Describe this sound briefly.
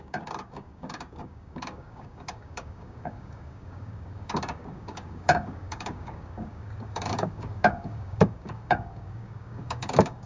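Wrench working the nut of a BMW E46 front sway bar end link: sharp metallic clicks and clinks in irregular bursts, like a ratcheting wrench being swung back and forth.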